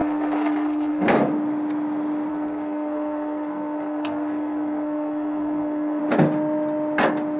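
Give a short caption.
Rear-loader garbage truck's hydraulic packer cycling.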